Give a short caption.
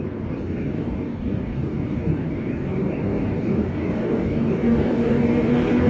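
EN57 electric multiple unit running in along the platform.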